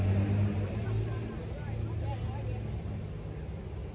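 A motor vehicle's engine running close by, a steady low hum, with people's voices faintly in the background.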